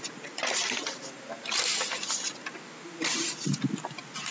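Sheets of printed paper being handled and turned over, giving several short crackling rustles spread through the moment.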